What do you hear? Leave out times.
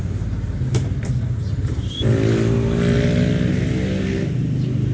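Low rumble of road traffic.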